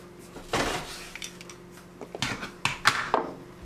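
A glass salt jar with a cork lid being handled over a cooking pot and set back down on its wooden stand. There is a short rustle about three-quarters of a second in, then a few light clinks and knocks in the second half.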